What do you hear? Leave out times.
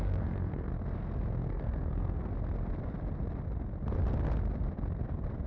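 Radio-controlled P-51 Mustang model's engine and propeller running at low throttle as the plane taxis, heard from a camera mounted on the plane with heavy wind rumble.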